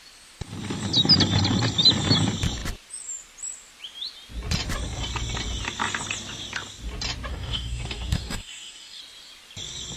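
A rocker switch clicks about half a second in, and the small electric motor of a miniature concrete mixer runs, turning the drum, in stretches broken by silent gaps.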